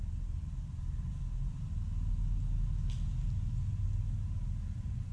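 A steady low rumble that swells around the middle and eases near the end, with one short click about three seconds in.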